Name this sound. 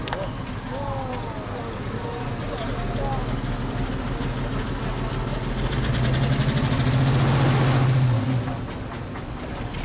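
car horn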